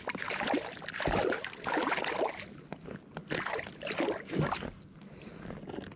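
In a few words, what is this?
fish splashing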